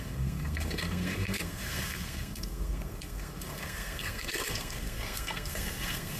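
People chewing french fries, with a few short sharp clicks or crunches, the clearest about one and a half seconds in and again about four and a half seconds in, over a low steady hum.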